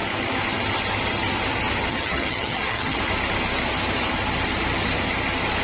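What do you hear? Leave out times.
Large band sawmill cutting lengthwise through a hard acacia log. The blade in the wood and the machine's motor make a steady, unbroken sawing noise that holds an even level throughout.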